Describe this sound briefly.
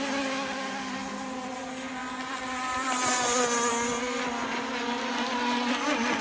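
Radio-controlled speedboat running at speed.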